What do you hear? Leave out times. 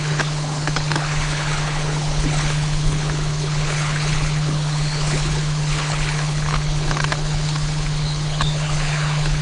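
Outdoor ambience: a steady low hum under soft, gently swelling rushing noise, with a few faint high chirps and scattered clicks.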